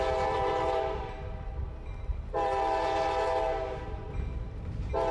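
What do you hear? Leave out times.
Air horn of an approaching CSX freight locomotive sounding several long blasts and one short one, over a steady low rumble of the train. A faint, evenly repeated ding from the crossing bell comes through in a gap between blasts.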